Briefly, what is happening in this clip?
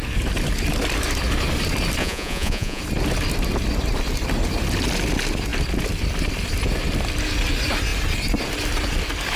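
2018 Rocky Mountain Instinct mountain bike descending a rough dirt trail at speed: a steady rumble of tyres over dirt and rocks with frequent sharp clatters from the chain and frame.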